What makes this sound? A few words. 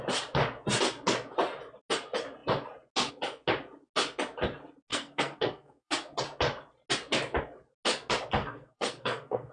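footsteps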